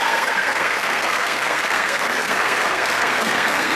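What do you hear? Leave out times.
Audience applauding steadily in a theatre hall.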